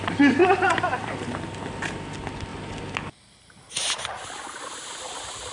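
Air being pumped through the hose into a half-full water bottle rocket, bubbling up through the water with a steady hiss as pressure builds behind the cork, just before launch. A short click comes a little past the middle.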